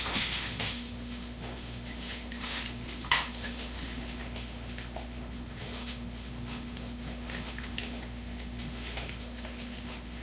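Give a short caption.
A Kong Wobbler, a hard plastic treat-dispensing toy, knocked about on a hard floor by a dog's nose: irregular bursts of rattling and clattering as kibble shakes inside it and spills out.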